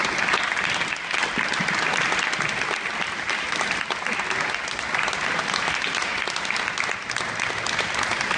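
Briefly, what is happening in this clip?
Audience applauding.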